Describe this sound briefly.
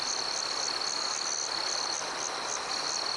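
Steady high-pitched chorus of calling animals: a continuous shrill tone with a fast pulsing trill just above it, over an even background hiss.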